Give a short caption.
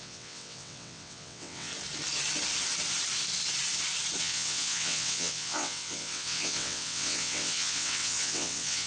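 Onion-spice masala with fresh tomato pieces frying in hot mustard oil in a kadai, stirred with a spatula.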